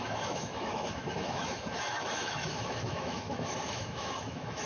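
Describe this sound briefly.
Passenger train running at speed, heard from inside the coach by a barred window: the steady rumble and rush of wheels on the rails, broken by repeated clicks of the rail joints.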